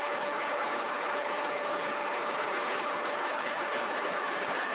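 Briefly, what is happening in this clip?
Onboard audio of a flying radio-controlled FPV aircraft: a steady electric hum of several fixed tones over a rushing noise that swells and fades with the flight.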